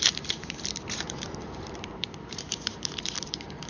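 Foil wrapper of a trading-card pack being torn open and crinkled by hand: a steady run of short, sharp crackles.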